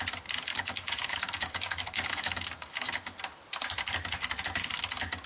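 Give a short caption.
Fast, continuous typing on a CM Storm Quickfire Stealth mechanical keyboard with clicky Cherry MX Green switches and tall Signature Plastics SA-profile keycaps: a dense stream of key clicks broken by a few short pauses.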